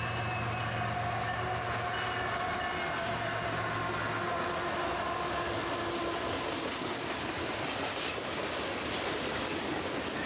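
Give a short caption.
Canadian Pacific freight train approaching and passing.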